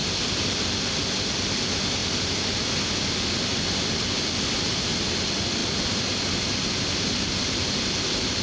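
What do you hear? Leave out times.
Sky Ranger ultralight's engine and propeller running steadily on landing approach, heard from inside the cockpit with heavy wind rush.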